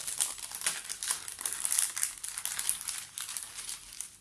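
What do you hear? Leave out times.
Clear plastic packaging sleeve crinkling and crackling as it is handled and wooden die-cut pieces are taken out of it.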